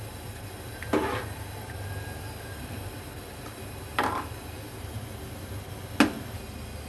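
Metal slotted spoon stirring rice in a large aluminium pot of boiling water, knocking against the pot three times, the last knock the loudest, over a steady low rumble.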